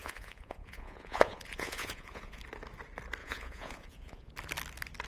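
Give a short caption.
Small cardboard box being opened by hand: crinkling and rustling of the carton and the paper leaflets inside.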